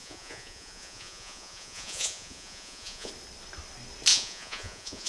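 Steady high chirring of crickets, with scattered sharp clicks and knocks; the sharpest comes about four seconds in.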